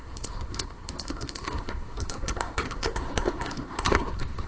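Computer keyboard being typed on: a quick, irregular run of key clicks as shortcuts are pressed.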